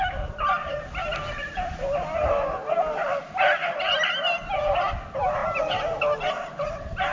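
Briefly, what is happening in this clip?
A pack of beagles in full cry, baying in overlapping voices as they run a rabbit's scent trail.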